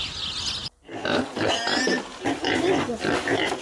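Domestic pigs grunting and squealing, a rapid, irregular run of short calls starting about a second in. Before that, a steady high hiss of background ambience.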